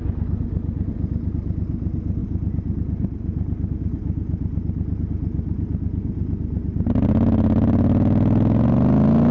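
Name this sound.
motorcycle engine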